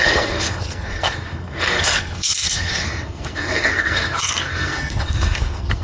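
Metal clinks and knocks as the hot clay crucible is handled with metal tongs on a concrete floor, with one louder clank about two and a half seconds in.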